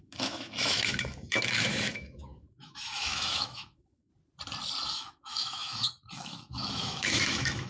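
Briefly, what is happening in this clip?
Small toy cars pushed back and forth on a table top: their wheels and bodies roll and scrape in short bursts with brief pauses, and there are a few sharp clicks as a car is knocked or set down.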